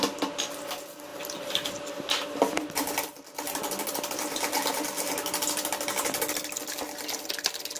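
A fork beating eggs in a ceramic bowl: fast, steady clinking of the fork against the bowl, broken off briefly about three and a half seconds in, over a faint steady hum.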